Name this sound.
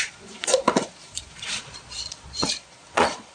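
spray paint can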